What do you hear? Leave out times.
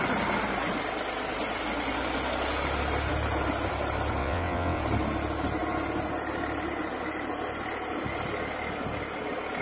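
Eicher 380 40 HP tractor's diesel engine running steadily while it pulls a rotavator through wet paddy mud.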